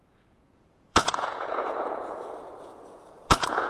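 Two shotgun shots a little over two seconds apart, the first about a second in, each followed by a long rolling echo that slowly dies away.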